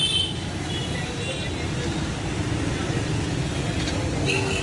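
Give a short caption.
Busy street traffic: motorbikes, auto-rickshaws and cars running past in a steady rumble, with many short vehicle horn toots scattered throughout and voices from the roadside crowd.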